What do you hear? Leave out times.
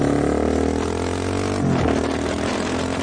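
Yamaha Serow 225's single-cylinder four-stroke engine running through an RSV aftermarket muffler, fed by a Sudco PWK28 flat-slide carburetor.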